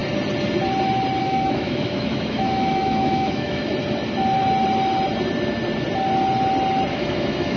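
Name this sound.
level crossing alarm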